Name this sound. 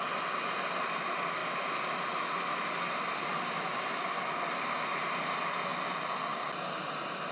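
jet engine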